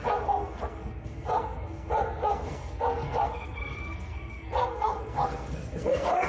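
Dogs play-fighting, giving short barks in quick pairs and clusters. The loudest come about six seconds in.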